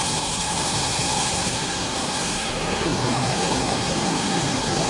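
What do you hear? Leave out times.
Industrial sanding machine running: a steady, loud mechanical noise with a constant high tone over it that does not change.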